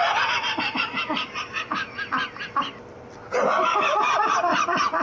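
Two men laughing hard in quick pulses, breaking off for a moment about two and a half seconds in before a second fit of laughter.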